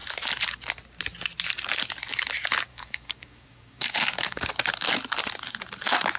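Foil wrapper of a trading-card pack being torn open and crinkled by hand. It comes in two spells of crackling, with a pause of about a second between them and one sharp crack near the end.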